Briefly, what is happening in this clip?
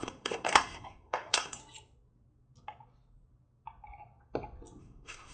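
Handling noises from a small plastic bottle and a wire-handled wool dauber on a workbench: the dauber is dipped and scraped in the bottle and the bottle and cap are set down.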